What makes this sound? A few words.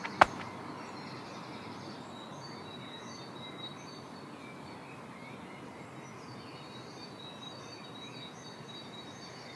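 outdoor ambience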